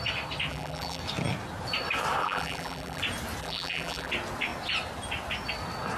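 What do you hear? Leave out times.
A flock of red-winged blackbirds calling while feeding on the ground: many short chips and chatter notes overlapping irregularly, with a few softer, longer calls mixed in.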